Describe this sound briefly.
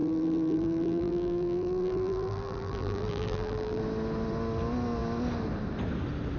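Yamaha FZR600's inline-four engine pulling under throttle.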